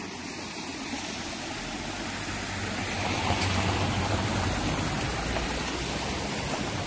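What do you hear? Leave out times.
Muddy floodwater rushing through a concrete drainage channel and roadside ditch.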